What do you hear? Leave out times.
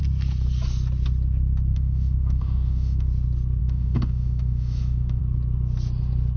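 A car being driven, heard from inside the cabin.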